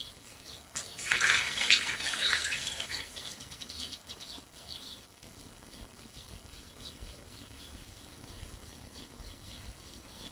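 Small birds chirping faintly and repeatedly. About a second in, a loud rushing pour lasts about two seconds as something is poured from a jar into a steel bowl.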